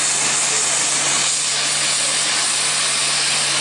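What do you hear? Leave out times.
Safety valves of the rebuilt Bulleid Light Pacific 4-6-2 steam locomotive 34046 Braunton blowing off, a loud steady hiss of venting steam that does not let up: the boiler is at full pressure while the engine stands.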